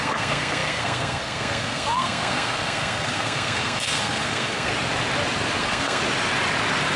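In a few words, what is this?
vehicle engine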